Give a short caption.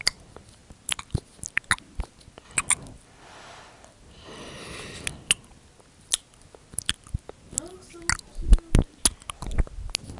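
ASMR mouth sounds close to the microphone.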